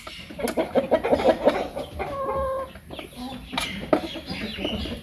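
Light Columbian Brahma chickens clucking, in short irregular calls with one longer held note a little over two seconds in.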